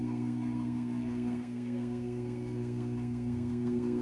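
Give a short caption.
Industrial Roots blower running with a steady hum.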